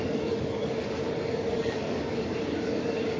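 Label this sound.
freight train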